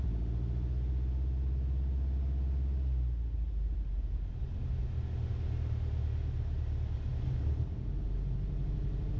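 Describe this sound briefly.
Engine and propeller of a light single-engine aircraft heard from inside the cockpit, running steadily on final approach.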